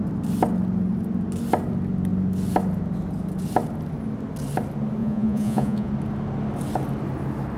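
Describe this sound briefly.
Chef's knife dicing a red onion on a wooden cutting board.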